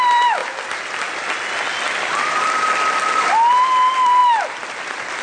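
Audience applauding a curtain call, with high, shrill held cheers over the clapping. Three of them, one ending about half a second in and two more near the middle, each falling in pitch as it dies away.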